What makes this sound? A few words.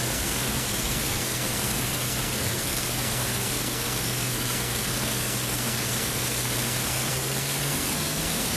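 jet engine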